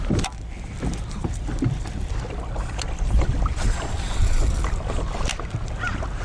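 Wind buffeting the microphone with a loud, steady low rumble, broken by three sharp clicks about two and a half seconds apart. A bird chirps a couple of times near the end.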